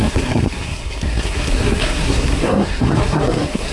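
Mountain bike riding fast down a dirt forest trail, heard through the action camera riding along: a steady rumble of tyres and wind on the microphone, broken by frequent knocks and rattles from the bike over bumps.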